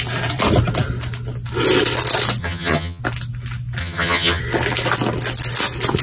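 Plastic wrapping on a boxed perfume bottle being torn and crinkled open by hand: a run of irregular crackles, with sharper snaps about half a second in and near the end.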